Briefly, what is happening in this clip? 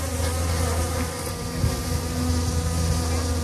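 Honeybees buzzing as they work saguaro cactus flowers.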